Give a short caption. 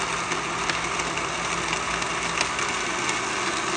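Impex countertop blender motor running steadily, puréeing tomatoes. It starts abruptly and holds an even, high-speed whir throughout.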